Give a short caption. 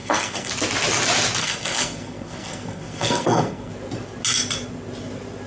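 Cutlery and dishes handled.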